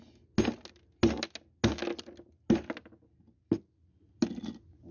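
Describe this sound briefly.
Claw hammer striking a small glass jar on a wooden board, about nine sharp blows in quick succession with the glass cracking and shards tinkling.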